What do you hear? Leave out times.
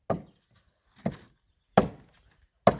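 Axe hewing along a pine log to split off a roofboard from its outer slab.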